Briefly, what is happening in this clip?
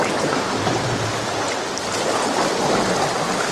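Water lapping and splashing around a sea kayak as it is paddled across calm sea water, over a steady wash of water.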